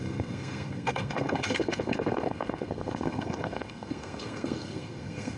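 Small pieces of food tipped from a plastic tray, pattering onto asphalt and against the tray in a quick run of taps starting about half a second in, then dying away to a few faint taps.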